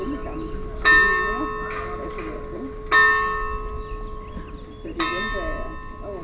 Monte Pellegrino Palermo (Romansound)
Campane del campanile di S. Rosalia H. 12,390(edirol R-09HR)
SIC, Italia